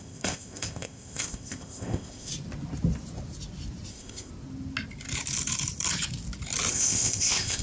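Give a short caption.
Dry soap being cut with a knife: a run of crisp, irregular snaps and scrapes as the blade goes through the bar.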